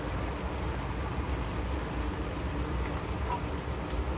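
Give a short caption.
Mixed vegetables sizzling steadily in a hot skillet while a spatula stirs them, with a few short clicks and scrapes of the spatula against the pan.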